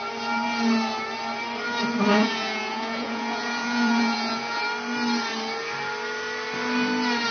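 Electric hand planer running while it shaves the wooden seat boards of a sofa, a steady whine of several tones that waver slightly in pitch as it cuts.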